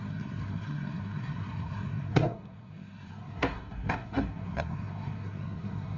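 Microwave oven humming steadily while it heats. About two and a half seconds in, a Morphy Richards kettle is set down with one sharp clunk, followed by a few lighter knocks of crockery.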